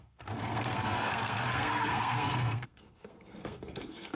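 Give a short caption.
Battery-powered toy train's electric motor and plastic gears whirring as it drives along.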